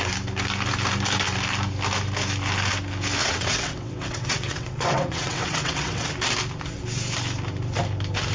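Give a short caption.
Clear plastic bag crinkling and paper rustling as a packet of handmade paper craft pieces is handled, with many small crackles.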